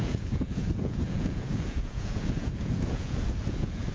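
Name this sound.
wind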